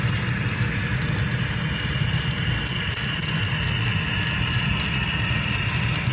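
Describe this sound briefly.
HO-scale model diesel locomotives running along the layout.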